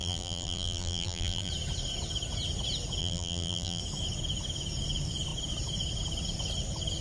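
Steady, high, pulsing insect chirring with a faint low rumble underneath.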